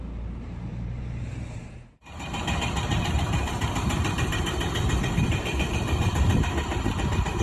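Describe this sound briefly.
Heavy diesel truck engines.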